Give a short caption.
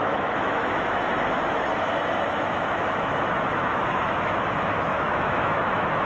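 Diesel lorry engines pulling away close by.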